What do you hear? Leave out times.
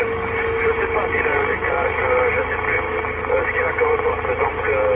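Another station's voice received over single sideband on a President Lincoln II+ CB radio, coming out of its speaker thin and band-limited. Hiss and a few steady interference tones run underneath.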